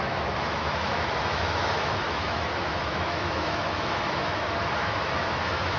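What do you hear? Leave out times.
Steady, even roar of distant city and motorway traffic heard from high above, picked up by a tablet's built-in microphone.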